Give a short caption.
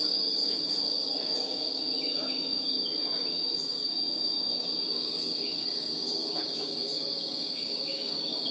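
Insects trilling in one steady, unbroken high-pitched drone.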